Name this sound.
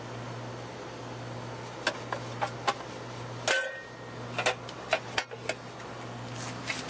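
disconnect box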